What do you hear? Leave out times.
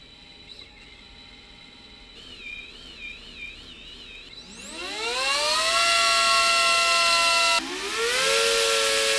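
A tiny whoop drone's motors spin its propellers, first faintly at low throttle with a steady high tone and a warbling whine.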